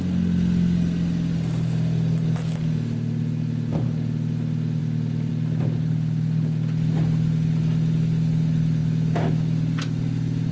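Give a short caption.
Honda Civic FN hatchback's engine running through a custom exhaust with the back box deleted.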